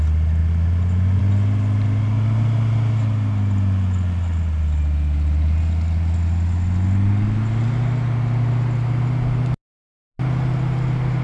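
Mercedes-Benz G-Class engine working the off-roader through muddy ruts, its pitch rising, falling back and rising again as the revs go up and down. The sound cuts out abruptly twice near the end.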